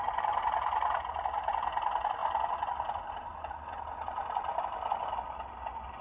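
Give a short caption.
Sound-fitted Bachmann OO gauge Class 37 model locomotive running along the track, its onboard speaker playing a recorded English Electric diesel engine sound.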